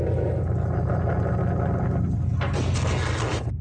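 Mortar shell exploding in open ground: one loud blast about three seconds in, over a steady low drone. The blast is cut off short just before four seconds.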